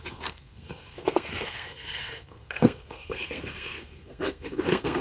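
Corrugated cardboard boxes being handled: a box sliding out of its cardboard sleeve and being lifted and tilted, with soft scraping and rustling and scattered light clicks, one sharper knock about three seconds in.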